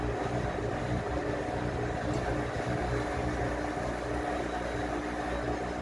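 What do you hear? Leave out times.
Top-loading washing machine running with a steady mechanical hum.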